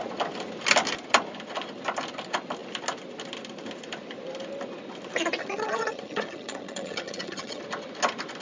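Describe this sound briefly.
Scattered light clicks and metal taps of a wrench and socket working the old power steering pump mounting bolts.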